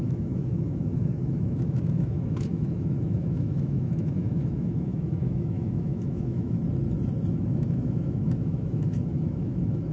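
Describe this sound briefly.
Steady low rumble of a jet airliner's cabin while it taxis, its engines running at low thrust.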